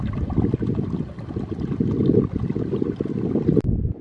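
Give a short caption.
Water running and trickling through a flooded rice paddy, with a heavy low rumble.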